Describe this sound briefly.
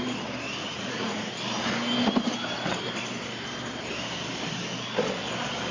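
Radio-controlled monster trucks racing, their electric motors and gearing giving a high, steady whine that wavers slightly in pitch.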